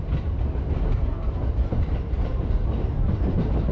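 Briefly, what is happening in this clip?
Sotetsu electric commuter train running, heard from inside the car: a steady rumble with the clickety-clack of wheels over rail joints.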